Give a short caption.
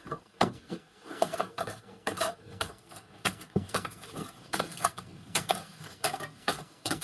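Debris being raked out by hand through an opening in a brick stove's flue.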